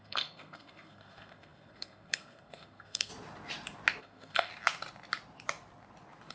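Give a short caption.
Printed card pieces of a toy car kit being popped out of their die-cut sheet and handled: irregular sharp snaps and clicks of card, some much louder than others.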